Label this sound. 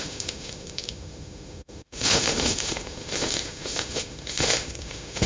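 plastic bag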